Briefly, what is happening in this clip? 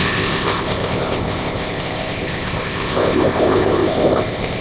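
Upright vacuum cleaner running steadily while it sucks up a chunky mix of debris, with irregular clicks and crackles as pieces rattle through the machine.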